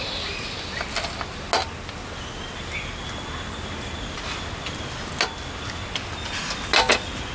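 A table knife clinking against a stainless steel platter as it cuts into a fried cauliflower: four sharp clicks spread over several seconds, the last two close together, over a quiet background.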